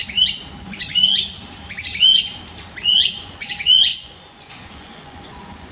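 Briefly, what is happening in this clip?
Male narcissus flycatcher singing.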